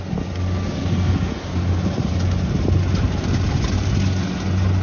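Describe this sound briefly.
Kubota rice combine harvester running while it harvests: a steady low engine drone with an even, fast pulsing, over a haze of machine noise.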